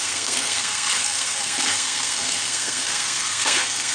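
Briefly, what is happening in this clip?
Sweet corn kernels and chopped scallions sizzling in oil in a steel wok, stirred with a spatula. A few short scrapes of the spatula against the pan sound over the steady sizzle.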